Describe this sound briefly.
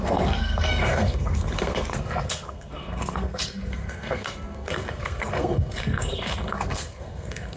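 Close-miked chewing, biting and wet lip-smacking of a person eating curry, with many irregular sharp clicks and squelches.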